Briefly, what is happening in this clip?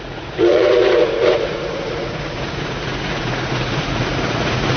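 Steam-hauled train passing.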